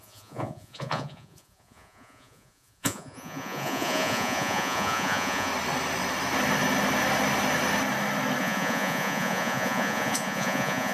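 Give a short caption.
A few light knocks.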